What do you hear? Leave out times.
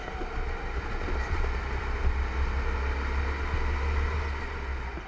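Go-kart engine running at speed, its pitch repeatedly rising and falling, over a steady low rumble.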